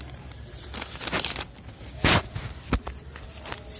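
Thin polythene carry bag crinkling as it is folded over and over by hand, with irregular crackles; a sharp crackle a little past halfway is the loudest, and a short click follows about a second later.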